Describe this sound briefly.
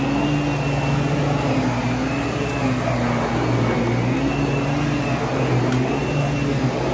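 Miele vacuum cleaner running steadily.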